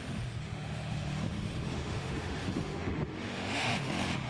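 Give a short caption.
Dirt bike engines revving as the bikes ride by, the pitch rising and falling again and again.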